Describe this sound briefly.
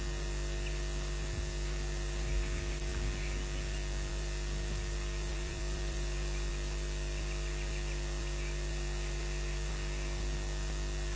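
Steady electrical mains hum heard through a live nest camera's audio feed: a low buzz made of many evenly spaced tones, over a constant layer of hiss.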